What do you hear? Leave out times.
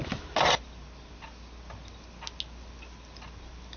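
Kitchen counter handling sounds: scattered light clicks, clinks and knocks of dishes and utensils being set down, with rustling of food being handled.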